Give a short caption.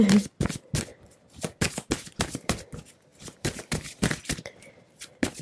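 Tarot cards being shuffled and handled.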